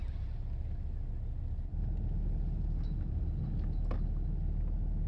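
Fishing boat's engine running with a steady low rumble that grows stronger about two seconds in, and a single sharp click about four seconds in.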